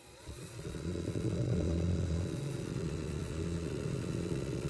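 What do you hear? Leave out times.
Handheld power drill spinning a 3 mm carbide end mill through a jig bushing, milling a flat on a nitrided gas block.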